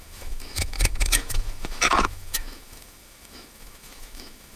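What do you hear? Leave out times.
Steel rule, scriber and engineer's square handled against a flat steel bar while it is marked out.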